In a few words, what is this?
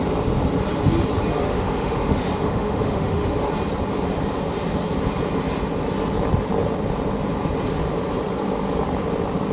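helicopter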